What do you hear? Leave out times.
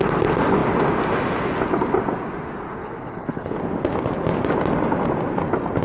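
Fireworks going off: a dense, continuous crackle of sharp pops over a low haze of noise.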